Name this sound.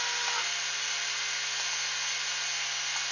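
garage door opener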